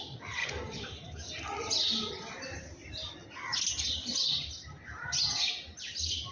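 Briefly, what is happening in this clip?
Small birds chirping busily, many short high notes overlapping almost without a break.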